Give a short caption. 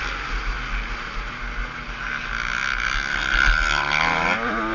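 Motocross dirt bike engine revving hard and falling off again and again as the rider shifts and brakes through the track, heard close up from a camera on the bike, with a constant low wind rumble on the microphone.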